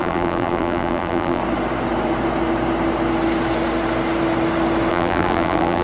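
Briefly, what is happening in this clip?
Mitsubishi Fuso QKG-MP38FK city bus's diesel engine running with a steady note.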